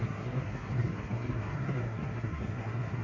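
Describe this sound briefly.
Steady engine and road rumble of a car heard from inside the cabin while driving.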